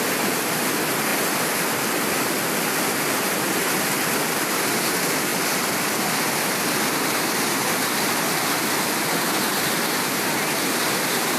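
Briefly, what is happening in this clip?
Fast, churning brown floodwater rushing through a street and pouring past a fence: a steady, loud rush of water.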